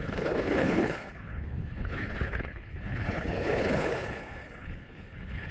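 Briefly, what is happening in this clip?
Skis carving and scraping over groomed snow.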